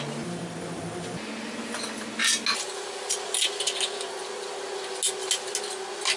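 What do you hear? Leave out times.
Homemade steel clamps and steel parts clicking, knocking and clattering on a steel workbench as the clamps are handled, cranked and set against wood, in scattered sharp knocks.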